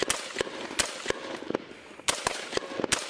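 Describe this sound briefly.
Police gunfire.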